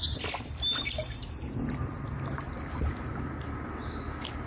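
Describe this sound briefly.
A few light knocks and bumps from a plastic Lifetime Tamarack Pro 103 sit-on-top kayak and the gear aboard it being handled while afloat, over a low rumble of wind and water.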